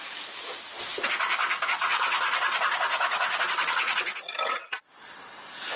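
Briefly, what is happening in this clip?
Pen scribbling fast and hard on paper.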